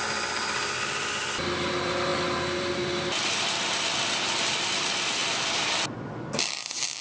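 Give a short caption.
Belt grinder running with a small steel part held against the belt, a steady hum with a few fixed tones.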